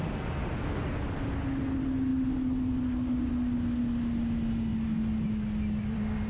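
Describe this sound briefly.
Motorcycle engine running at cruising speed under heavy wind noise on the microphone.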